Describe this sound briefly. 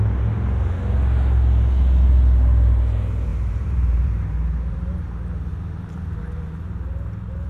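A road vehicle approaching and passing close, its low engine hum and tyre noise growing steadily louder.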